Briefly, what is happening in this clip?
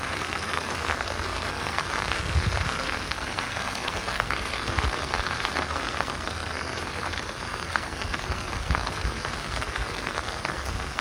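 Steady monsoon rain falling, an even hiss of drops.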